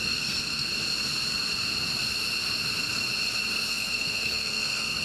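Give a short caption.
Twin jet engines of an F-15 fighter running at takeoff power with afterburner during the takeoff run. The noise is steady, with a constant high-pitched whine over it.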